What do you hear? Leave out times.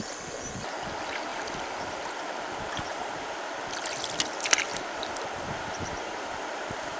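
Steady rush of river water flowing past a small boat.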